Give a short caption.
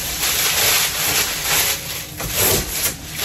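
Clear plastic packing wrap rustling and cardboard boxes being handled and shoved during unpacking, with a handful of sharp knocks.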